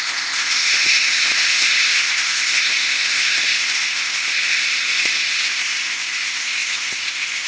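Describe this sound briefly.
Small DC motor driving a homemade gearbox built from an old fan's gears, running on 7.4 volts with a steady whir and gear rattle.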